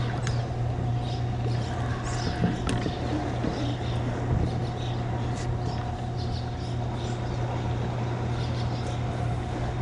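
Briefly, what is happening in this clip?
Steady rush of fast river current below a spillway.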